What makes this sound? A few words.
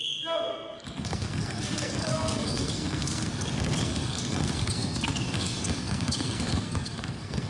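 basketball dribbling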